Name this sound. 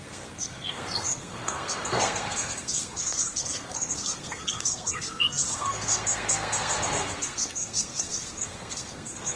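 birds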